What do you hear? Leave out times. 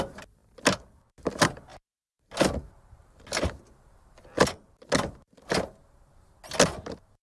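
Automatic gear selector of a 2002 Mercury Sable being moved through its positions.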